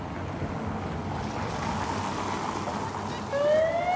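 Steady rushing outdoor noise of a rainy street, building slightly. About three and a half seconds in, a loud tone with several overtones rises in pitch for about a second and is cut off abruptly.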